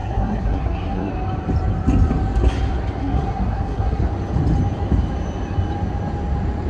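Low-floor electric trams passing close on street track: a steady rumble of wheels on the rails under a steady high whine. A few clicks and knocks come around two seconds in.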